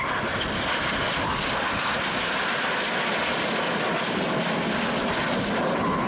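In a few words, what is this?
jet aircraft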